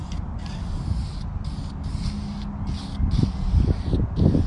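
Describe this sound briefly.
Aerosol spray-paint can hissing in repeated short bursts as a plastic car door panel is painted, with wind rumbling on the microphone.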